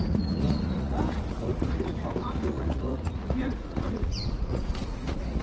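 Footsteps on a dirt trail strewn with dry leaves, with faint talking and a few short, high bird calls.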